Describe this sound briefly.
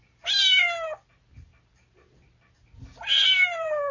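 A calico kitten meowing over and over.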